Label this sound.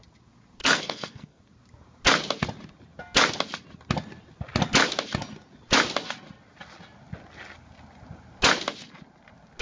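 rifle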